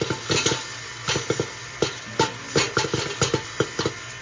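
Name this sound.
popcorn popping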